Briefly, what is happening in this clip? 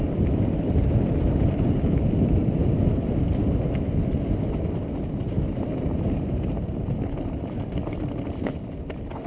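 Mountain bike riding downhill over a rough trail of leaves and loose stone: a steady rumble of tyres and rattling bike, with wind buffeting the microphone.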